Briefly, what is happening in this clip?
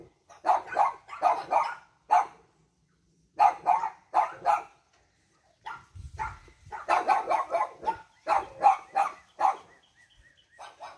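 A dog barking over and over in quick runs of short barks, with brief pauses between the runs.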